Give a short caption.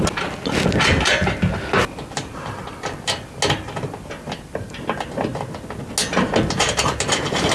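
Ratchet spanner clicking in short runs as the roof shelf's mounting bolts are done up, with a few sharp metal knocks in between.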